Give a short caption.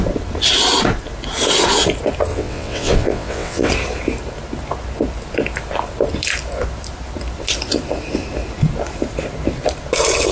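Close-miked eating sounds: chocolate cake and chocolate sweets being chewed with wet smacks and clicks.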